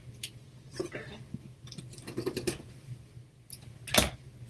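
A cardboard shipping box being cut open with a blade: faint scraping and scattered small clicks as the packing tape is slit. Two sharper knocks against the box come about four seconds in and just before the end.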